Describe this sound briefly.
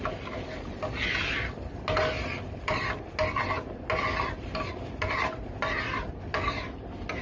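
A utensil stirring cream sauce in a square nonstick skillet, in repeated scraping strokes against the pan bottom with small taps. A light sizzle from the hot pan runs underneath.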